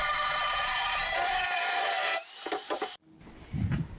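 Angle grinder with a cut-off disc cutting through a long steel plate: a steady high grinding whine that cuts off suddenly about three seconds in.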